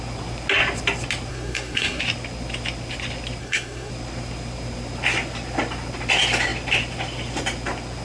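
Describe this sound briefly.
Scattered light clicks and knocks from a wooden cabinet door and plastic child-lock parts being handled.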